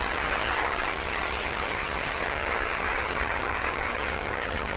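Audience applauding, breaking out right at the start and easing off a little near the end, over a steady low hum.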